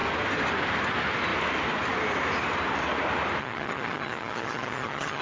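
Steady outdoor background noise with faint voices of players calling out across the pitch, and a single sharp knock near the end.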